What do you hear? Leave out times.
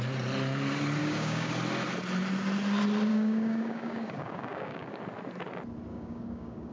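Lamborghini Murciélago V12 accelerating hard.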